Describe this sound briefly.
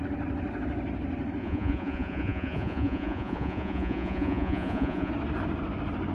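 Steady rumble of a heritage passenger train pulling away along the line.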